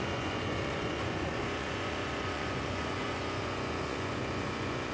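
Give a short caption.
KTM 1290 Super Adventure's V-twin engine under way, heard from a camera mounted on the bike.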